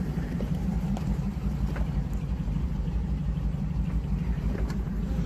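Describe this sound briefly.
Toyota Land Cruiser 70-series V8 engine working off-road.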